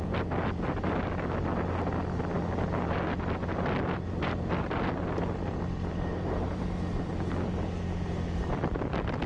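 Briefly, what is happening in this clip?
6 hp outboard motor running steadily at a constant pitch, pushing an inflatable boat along, with wind buffeting the microphone and water splashing against the hull.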